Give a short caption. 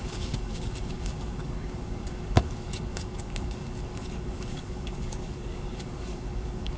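Trading cards handled and flipped through by hand: light clicks and rustles of card stock.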